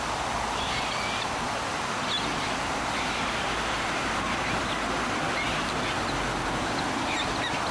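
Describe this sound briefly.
Many short, high bird calls, scattered irregularly over a steady background rush of outdoor noise.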